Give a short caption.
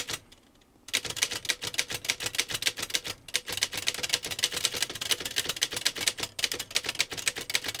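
Remington No. 10 manual typewriter being typed on: a few separate keystrokes.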